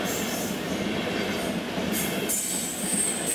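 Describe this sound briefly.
Electric locomotive and Intercity passenger coaches passing close by.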